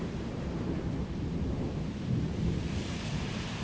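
Thunder rumbling low and continuously, with a steady hiss above it that grows brighter about three seconds in.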